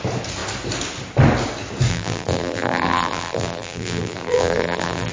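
Footsteps and a dog's claws clicking on a hardwood floor as a person walks a dog on a leash, with a louder thump about one and a half seconds in.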